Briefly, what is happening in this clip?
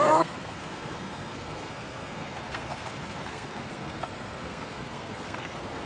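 Mountain stream water rushing steadily over rocks.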